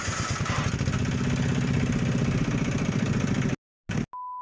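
An engine running over a steady hiss, its low even firing pulses growing louder about a second in. The sound cuts off abruptly near the end and is followed by a short, steady high beep.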